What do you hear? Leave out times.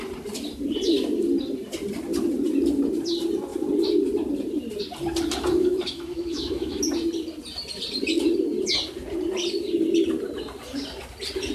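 A flock of racing pigeons cooing steadily, many calls overlapping, with scattered sharp ticks of beaks pecking grain on concrete.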